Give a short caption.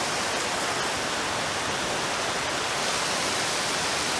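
Steady rain falling on a river's surface, an even hiss.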